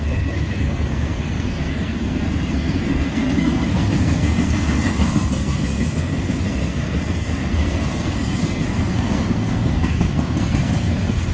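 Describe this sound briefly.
Cars of a BNSF intermodal freight train (double-stack container cars and trailers on flatcars) rolling past at close range: a steady, loud rumble of steel wheels on the rails.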